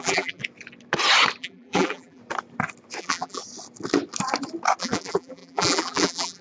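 Small cardboard box of trading cards being handled and torn open: irregular crackling and tearing of card stock, with a longer tear just before one and a half seconds in and a sharp snap soon after.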